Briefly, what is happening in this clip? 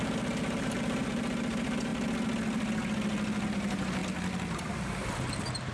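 Dodge 318 V8 in a 1944 International Harvester farm tractor running.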